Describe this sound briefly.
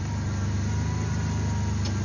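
Lamborghini Aventador LP700-4's 6.5-litre V12, fitted with a sports exhaust, starting.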